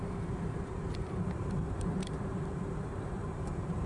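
A car driving along a road, heard from inside the cabin: steady engine and road rumble, with a few light clicks between about one and two seconds in.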